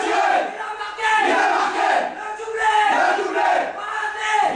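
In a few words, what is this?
group chant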